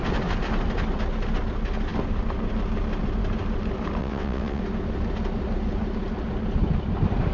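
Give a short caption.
Four-wheel-drive vehicle driving along a dirt track: steady engine hum with tyre and road noise.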